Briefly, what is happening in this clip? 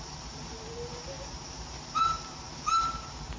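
Short, sharp bird-like whistled calls.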